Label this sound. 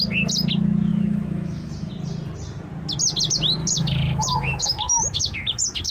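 songbird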